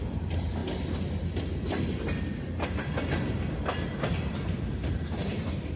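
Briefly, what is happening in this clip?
Freight train rolling by, its wheels clacking over rail joints in a steady stream of clicks over a constant rumble.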